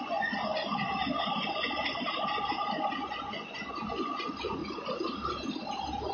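Tractor-driven mobile rice mill running at working speed: the belt-driven huller, pulleys and blower make a steady whirring rattle with several held tones, over a low throb from the drive.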